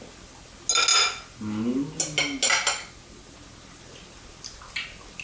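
Metal forks clinking against ceramic serving bowls as food is picked from them: one sharp clink about a second in, then a quick cluster of clinks a second later, and a few faint taps near the end.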